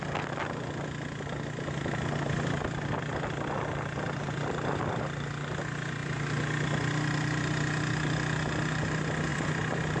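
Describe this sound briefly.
Motorcycle engine of a Philippine tricycle running steadily while riding, heard from inside the sidecar along with road noise.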